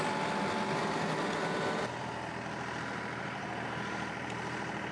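John Deere 2038R compact tractor's three-cylinder diesel running under working load with a steady whine. About one and a half seconds in it drops abruptly to a quieter, steady running.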